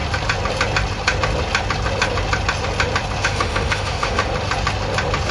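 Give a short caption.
Myford ML7 lathe running steadily, spinning a cast flywheel on a mandrel as a tool takes a facing cut on its outside face, with an even rapid patter over a low hum.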